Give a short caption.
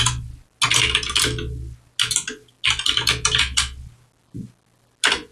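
Typing on a computer keyboard in quick bursts of keystrokes, broken by short pauses.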